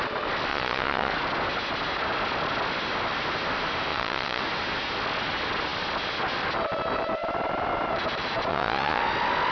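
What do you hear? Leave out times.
Onboard audio of an FPV quadcopter in flight: heavy wind rush over the drone's motor and propeller noise.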